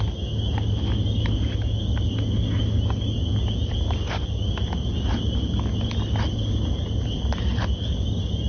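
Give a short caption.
A backpacking stove burning steadily under a pot of water coming to the boil.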